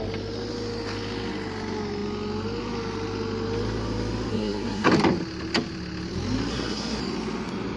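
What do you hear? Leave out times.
Engine running steadily.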